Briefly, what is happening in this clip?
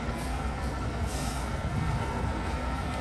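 Fire engine's diesel engine running at the firehouse door.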